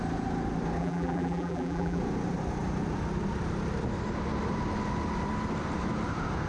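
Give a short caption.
Go-kart engine running hard on track, its pitch dropping and climbing again several times as the revs fall and rise through the corners.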